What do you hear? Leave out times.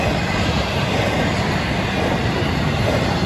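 Freight train of intermodal well cars and double-stack container cars rolling past: a steady rumble of steel wheels on the rails with clickety-clack over the rail joints.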